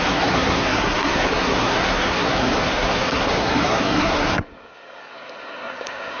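Steady rush of a shallow, rocky stream running over rapids. About four and a half seconds in it cuts off suddenly with a click, and a much fainter hiss then slowly builds.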